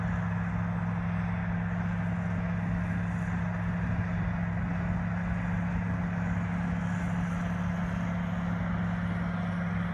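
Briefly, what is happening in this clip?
Big four-wheel-drive diesel tractors, a McConnell-Marc 1000 and a V8 Massey Ferguson 4880, running steadily under load as they pull primary tillage implements through corn stalks: a loud, even engine drone with a deep hum that holds steady throughout.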